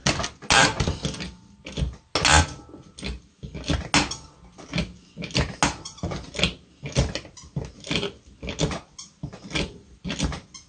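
Hand-pumped 5-ton hydraulic bearing puller being worked, a short clack about twice a second with each pump stroke, as its ram pushes on the motor shaft to draw the rear bearing off a Wascomat washer motor's armature.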